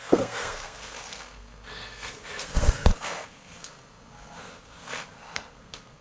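A man breathing heavily in short gasps. A couple of dull bumps about three seconds in.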